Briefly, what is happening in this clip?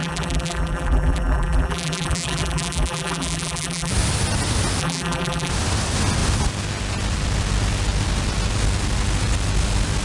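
Shortwave software-defined radio receiver's audio output.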